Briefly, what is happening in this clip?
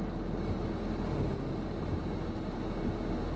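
Car engine and tyres running slowly under load, heard from inside the cabin while towing a camper trailer across wet, muddy grass: a loud, steady rumble.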